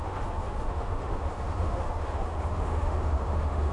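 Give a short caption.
1982 Jeep CJ7's 5.7-litre V8 running under way: a steady deep engine drone with road noise.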